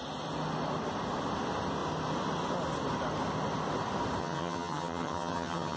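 Passenger train pulling in alongside a station platform: a steady, loud rumble as the carriages run past close by.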